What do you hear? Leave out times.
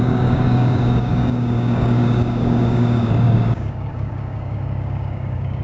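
Triumph Street Triple's three-cylinder engine running at steady revs under way, with wind noise.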